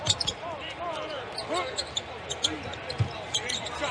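A basketball being dribbled on a hardwood court in an arena, repeated bounces with one louder bounce about three seconds in.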